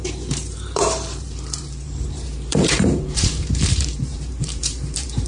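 Kitchen handling sounds as bread dough is turned out of a stainless steel mixing bowl: a knock about half a second in and a louder knock with a short ring nearly two and a half seconds in as the metal bowl meets the counter, then soft ticks and rustles of hands working the dough on parchment paper.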